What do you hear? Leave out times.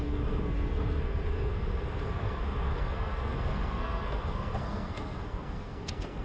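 Wind buffeting and road noise on a moving bicycle's camera.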